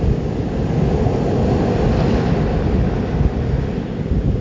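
Wind buffeting the microphone at the seashore, a steady low rumble that cuts off suddenly near the end.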